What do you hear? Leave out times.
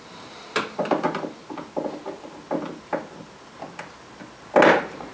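Clicks, rattles and short scrapes of a small brass hinge being worked by hand on a wooden cabinet door.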